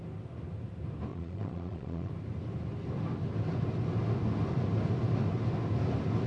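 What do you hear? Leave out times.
Keio Series 5000 electric train heard from inside the car while running.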